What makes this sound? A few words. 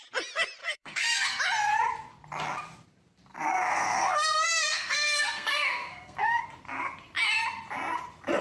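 puppy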